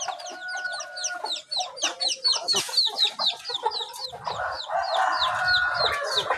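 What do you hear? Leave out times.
A flock of kampung chickens clucking continuously.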